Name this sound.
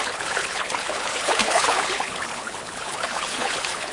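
boat wake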